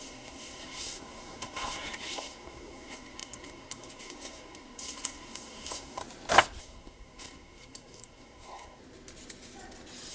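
Large sheets of scrapbook paper being turned by hand, with crisp rustling and crinkling of the clear plastic wrapping. One sharp snap, the loudest sound, comes about two-thirds of the way through as a sheet is flipped over.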